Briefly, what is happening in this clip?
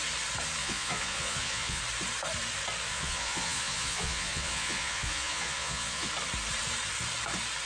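Diced squash, potato and zucchini sizzling steadily in a large pot as a wooden spoon stirs them, with a few sharp knocks of the spoon against the pot.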